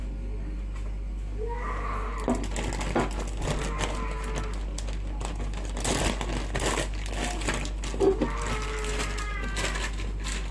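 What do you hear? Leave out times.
Kitchen handling noises.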